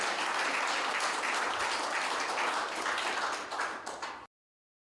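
Audience applauding, thinning a little near the end, then cutting off abruptly about four and a half seconds in.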